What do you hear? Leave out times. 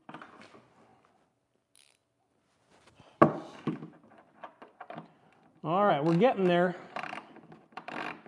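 Handling noises from work on a large RC jet fuselage: scattered scrapes and knocks.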